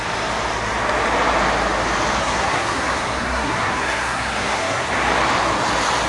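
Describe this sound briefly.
Road traffic.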